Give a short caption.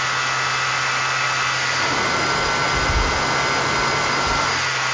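Electric ducted fan of a 3D-printed GEnx-1B jet engine model, spun by a brushless electric motor, running at steady high speed with a whine of several tones over a rushing of air.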